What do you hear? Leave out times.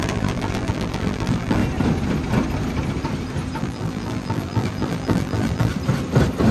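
Jaw crusher running with a steady mechanical hum.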